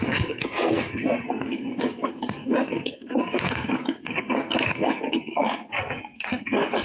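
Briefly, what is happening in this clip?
Close-miked chewing and mouth noises of a person eating by hand, with many quick wet smacks and clicks throughout.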